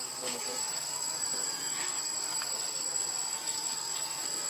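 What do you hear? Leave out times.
Steady, high-pitched drone of insects in the forest.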